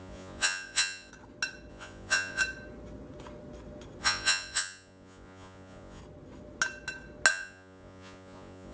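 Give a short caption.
Metal spoon stirring a dry spice rub in a white ceramic bowl.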